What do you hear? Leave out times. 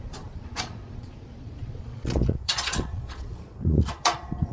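Irregular metallic clicks, clinks and knocks of a hand tool tightening bolts and nuts on a steel welding table's frame.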